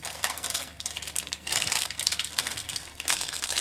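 A snack wrapper being handled and crinkled, in irregular crackles that grow louder about halfway through.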